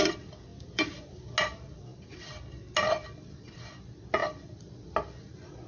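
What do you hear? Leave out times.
Metal spoon knocking and scraping against a nonstick frying pan while turning bread cubes frying in a little oil.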